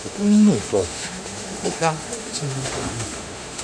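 People's voices close by in a crowd, mostly indistinct; about half a second in, one voice holds a short low note that then drops away, followed by a few shorter falling sounds.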